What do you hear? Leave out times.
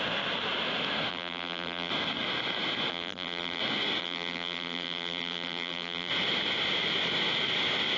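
Muddy floodwater from a creek in spate rushing over and past a low road crossing, a loud, steady roar of churning water.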